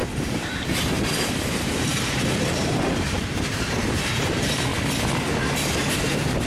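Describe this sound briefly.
Freight cars of a passing train rolling by at steady speed, a continuous low rumble with the clickety-clack of steel wheels over rail joints.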